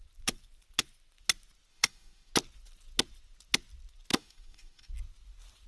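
Axe chopping into a fallen log: nine sharp blows, about two a second, that stop about four seconds in.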